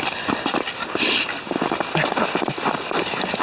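Irregular crunching steps in snow, several a second, with a short hiss about half a second in.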